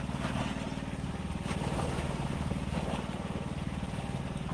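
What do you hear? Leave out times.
A small engine running steadily with a constant low hum.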